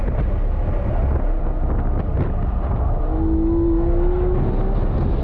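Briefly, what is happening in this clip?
Porsche 911 GT3 (991.2) 4.0-litre flat-six heard from inside the cabin at full pace on track.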